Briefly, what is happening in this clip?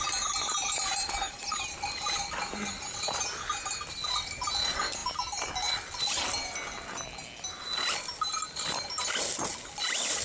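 Many sheep bells clanking and ringing together as a flock of sheep moves, a steady jangle broken by sharp metallic knocks.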